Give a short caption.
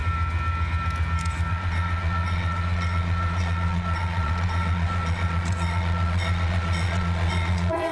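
Two GE AC4400CW diesel-electric locomotives pass close by with a throbbing engine rumble and a steady high whine.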